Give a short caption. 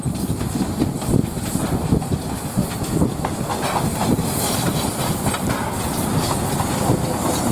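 Px29-1704 narrow-gauge steam locomotive working a passenger train past at close range, its exhaust beating steadily.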